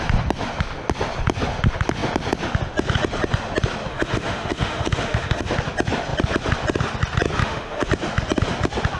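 A close-range barrage of consumer aerial fireworks: shots launching and shells bursting in rapid succession, about five sharp bangs a second over constant crackle, until the barrage stops at the very end.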